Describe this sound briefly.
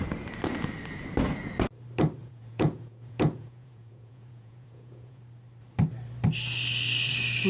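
Fireworks going off as a dense run of sharp bangs and crackles.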